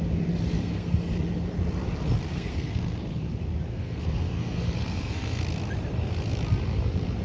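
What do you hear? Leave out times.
Cessna Caravan single-engine turboprop running on the runway: a steady propeller and engine drone with a low hum.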